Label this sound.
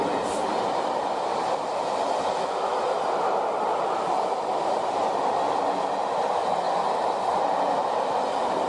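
train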